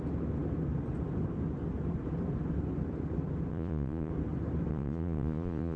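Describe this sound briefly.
Steady cabin noise inside an Airbus A320 in flight: a constant deep rush of airflow and engine drone.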